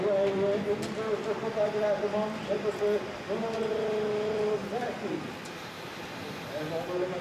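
A voice talking indistinctly, quieter than the commentary, with no clear words; it fades about five seconds in.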